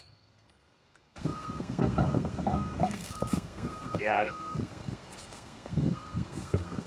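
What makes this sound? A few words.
impact driver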